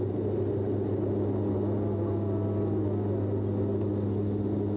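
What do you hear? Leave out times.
Propeller and engine drone of a Bombardier Q400 turboprop heard from inside the cabin, a loud steady hum with a strong low tone, while the aircraft rolls along the runway.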